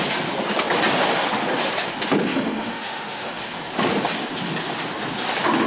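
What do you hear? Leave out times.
Bowling alley din.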